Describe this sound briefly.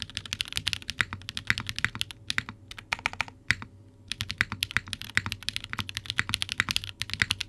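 Typing on a WK Lilac CW60 60% custom mechanical keyboard with a half polycarbonate plate, no foam, lubed L&F Techno Violet switches and GMK keycaps. A few scattered keystrokes come first.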